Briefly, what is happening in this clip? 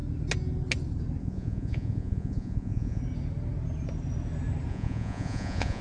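Steady low engine and road rumble heard from inside a car's cabin.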